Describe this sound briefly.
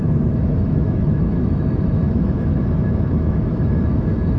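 Cabin noise inside an Embraer ERJ-145 in flight, flaps extended: a steady rumble of airflow and its rear-mounted Rolls-Royce AE 3007 turbofans.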